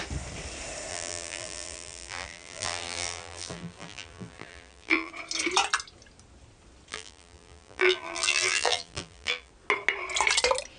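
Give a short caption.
Metal ladle scooping a frothy milky liquid from an enamel bowl and pouring it into a glass jar.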